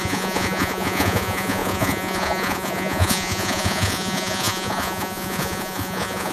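Automatic toilet paper roll cutting and packing machine running: a steady mechanical noise of conveyors and motors, with a short hiss about three seconds in.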